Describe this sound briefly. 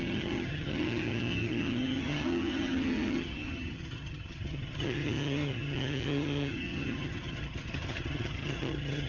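Husqvarna FC350 four-stroke single-cylinder dirt bike engine under way, its pitch rising and falling over and over as the throttle is worked.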